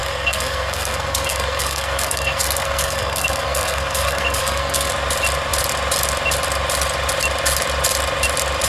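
Film projector running with a fast, even clatter, with a short faint beep about once a second, as in an old film-leader countdown; it cuts off suddenly near the end.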